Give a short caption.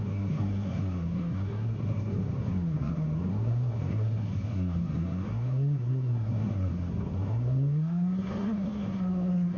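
Motorcycle engine heard from on the bike, its pitch rising and falling again and again as the rider speeds up and slows through tight turns.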